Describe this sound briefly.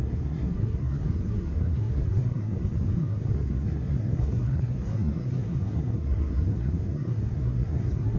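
Steady low rumble of cabin noise inside an Airbus A330-300 airliner descending on approach to land: engine and airflow noise heard from a window seat.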